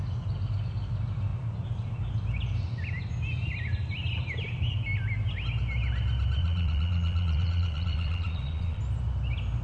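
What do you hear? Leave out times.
Wild turkey yelping.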